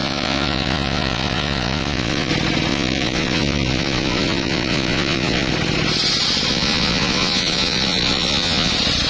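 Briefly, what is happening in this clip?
Portable circular-saw sawmill: a single-cylinder diesel engine runs steadily, and its large circular blade spins and rips lengthwise through a teak log.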